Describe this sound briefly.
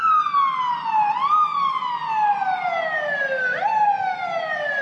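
Fire engine siren wailing over and over.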